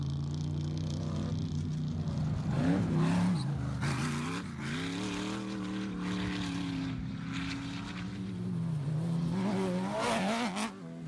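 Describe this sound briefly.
Off-road race buggy engines revving hard, the pitch climbing and dropping again and again as they accelerate and shift gears.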